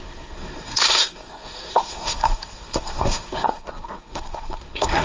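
Kitchenware handled by hand: a string of light clinks and knocks, with a short rush of scraping noise about a second in.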